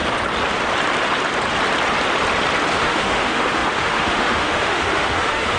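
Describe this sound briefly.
Shallow water running steadily over rocks and pebbles close by, an even rushing that holds without a break.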